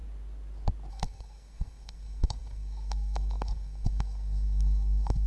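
A few irregular sharp clicks and knocks over a steady low hum, which grows louder about halfway through.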